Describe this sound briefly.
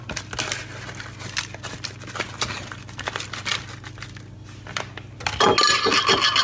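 Plastic bag of grated Parmesan crinkling and rustling as it is handled and shaken out, with scattered small ticks.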